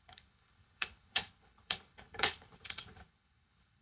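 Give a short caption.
Small ratcheting torque wrench clicking in short, irregular runs as the throttle body bolts are snugged lightly into the aluminium intake manifold.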